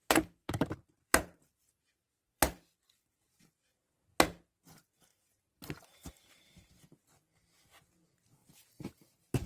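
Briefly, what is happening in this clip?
A Fiskars X17 splitting axe strikes dry firewood on a chopping stump again and again, each blow a sharp crack or knock. Split pieces clatter onto the ground and onto each other, and the next piece is set down on the stump between blows.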